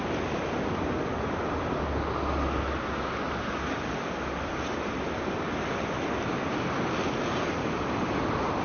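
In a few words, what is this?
surf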